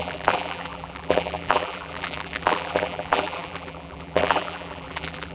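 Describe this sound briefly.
Aerial fireworks going off.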